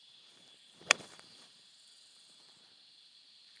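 Golf iron striking a ball off the toe: one sharp click about a second in, with a brief swish of the swing around it.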